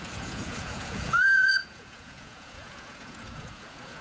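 A single short blast of a live-steam miniature locomotive's whistle, one high note about half a second long, a little after a second in. Around it, the rumble of the miniature train running on its track.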